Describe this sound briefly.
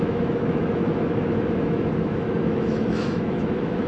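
Steady road and engine noise inside a vehicle's cabin at motorway speed, with a constant drone-like hum.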